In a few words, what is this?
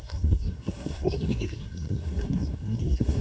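birds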